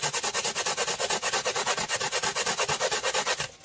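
Coarse 36–40 grit sanding disc rubbed quickly back and forth by hand in grooves carved into a foam dashboard form, about a dozen strokes a second. The rubbing stops shortly before the end.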